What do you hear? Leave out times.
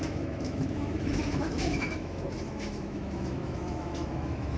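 Mercedes-Benz Citaro facelift city bus's engine running steadily at idle while standing at a stop.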